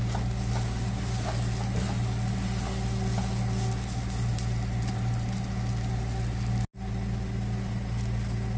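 Thick sticky-rice biko sizzling in a nonstick frying pan while a wooden spatula stirs and scrapes it, with a few small clicks early on, over a steady low hum. The sound cuts out for an instant about six and a half seconds in.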